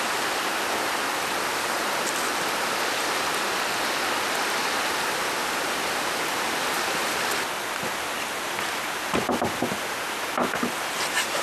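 A steady soft hiss, then, about nine seconds in, two quick clusters of knocks as a pan and a plate are set down on a wooden table.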